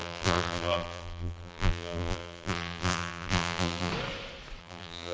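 Basketball dribbled hard and low on a hardwood gym floor, sharp bounces coming about two or three a second, ringing in the large gym.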